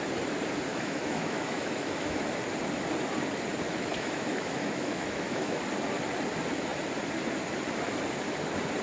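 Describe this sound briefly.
Shallow rocky stream running, a steady rush of water.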